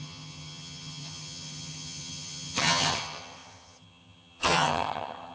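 Two shots from a .44 Pietta 1860 Army black-powder percussion revolver (8-inch barrel), about two seconds apart. Each has a short ringing tail, and the second is much louder.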